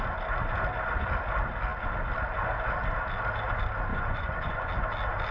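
Steady rush of wind buffeting an action camera's microphone, with tyre noise from bicycles riding fast on asphalt.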